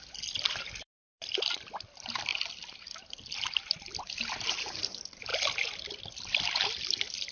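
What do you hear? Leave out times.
Water trickling and lapping against the side of a small boat on calm water, an irregular patter of small splashes.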